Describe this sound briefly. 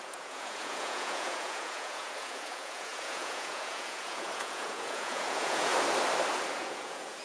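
Ocean surf.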